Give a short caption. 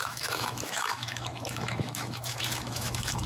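Pomsky puppy crunching and chewing a Milk-Bone dog biscuit close to the microphone: a dense, irregular run of crisp bites and crunches, with small clicks as she picks crumbs off a tiled floor.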